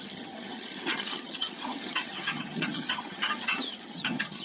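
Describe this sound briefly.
Irregular light clicking and rattling from a small hand-pushed groundnut seeder's chain drive and seed-metering plates with groundnuts in the hopper.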